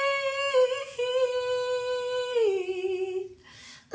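A woman's voice singing unaccompanied, holding one long note that steps down in pitch about two and a half seconds in and fades out shortly before the end.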